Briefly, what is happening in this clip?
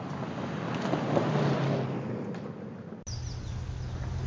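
Toyota Tacoma pickup truck driving on a gravel road, its engine and tyre noise swelling as it approaches.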